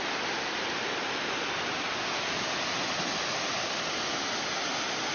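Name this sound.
waterfall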